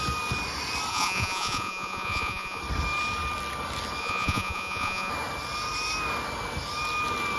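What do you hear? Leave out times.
Hart 20V brushless cordless stick vacuum running with its narrow crevice nozzle, sucking crumbs out of a couch seat: a steady high motor whine over rushing air.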